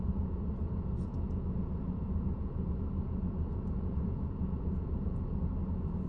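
An SUV's engine idling steadily, heard from inside the cabin, with a faint tick or two and a brief click near the end.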